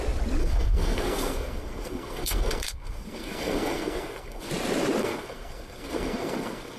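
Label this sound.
lake waves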